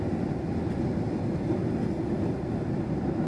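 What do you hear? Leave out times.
Steady low rumble of ocean surf and wind at a rocky shoreline, unbroken throughout.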